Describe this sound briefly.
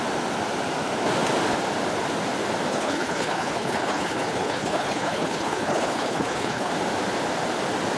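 River water rushing steadily over a rocky riffle: an even rush with no breaks.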